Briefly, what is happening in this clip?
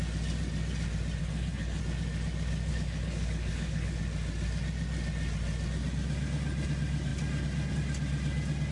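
Car engine idling, a steady low drone heard from inside the cabin.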